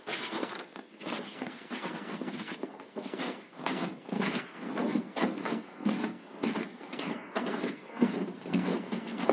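Footsteps crunching through snow and debris on a floor, an uneven run of short crunches.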